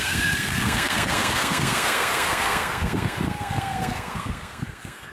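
Sea waves washing on a beach, with wind gusting on the microphone. A faint wail rises and falls slowly twice, like a distant siren. All sound cuts off suddenly near the end.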